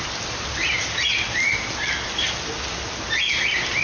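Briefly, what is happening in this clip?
Steady rain falling.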